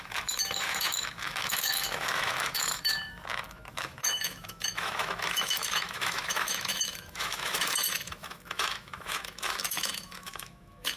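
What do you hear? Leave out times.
Crisp caramel-coated bread cubes, the caramel cooled and set hard, tipped from a tray into a ceramic bowl, clattering and clinking against the bowl and each other.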